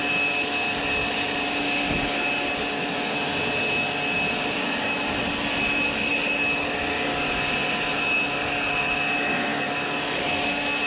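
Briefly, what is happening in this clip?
Handheld leaf blower running steadily at full speed, a rush of air with a high fan whine, blowing water off a freshly washed mower.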